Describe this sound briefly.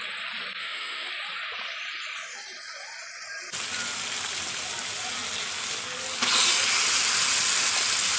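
Spice masala simmering in a pan.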